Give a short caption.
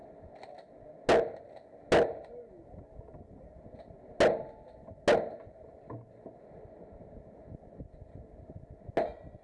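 Gunshots on a cowboy action shooting stage.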